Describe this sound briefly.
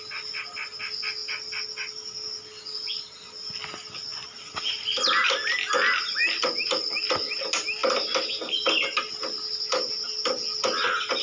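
Birds chirping in repeated short phrases over a steady high insect drone. Many light clicks and taps from hand work on the power tiller's clutch cable and handlebar lever.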